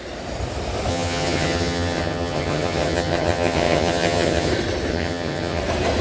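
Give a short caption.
Freight train of mixed cars (autoracks, tank cars, covered hoppers) passing close by, its steel wheels rolling over the rails. The sound is steady and loud.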